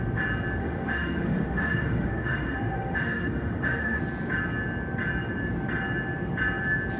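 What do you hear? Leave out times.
NJ Transit train departing.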